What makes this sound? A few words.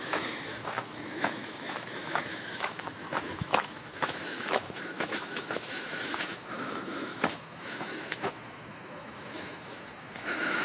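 insects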